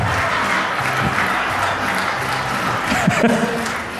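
Audience applauding lightly and murmuring, with a short voice sound from someone near the end.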